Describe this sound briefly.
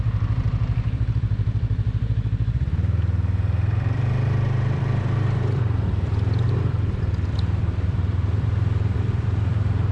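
Ski-Doo snowmobile engines idling just after being started.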